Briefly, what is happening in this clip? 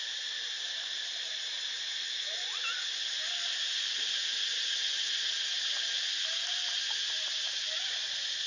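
A steady, high-pitched insect chorus of crickets or cicadas, with a few faint, short rising calls scattered through it.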